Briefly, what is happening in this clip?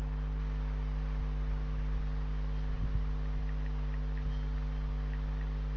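Steady electrical hum from the recording setup, made of several fixed low tones.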